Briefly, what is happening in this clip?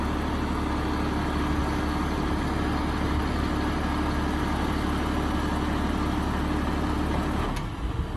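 Truck engine running to drive the HMF Z loading crane's hydraulics while the boom is folded in by remote control.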